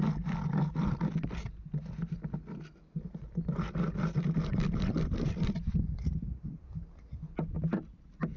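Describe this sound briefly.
Hand wire brush scrubbing rust off steel caravan wheel bolts, in several bouts of rapid scraping strokes with short pauses between them.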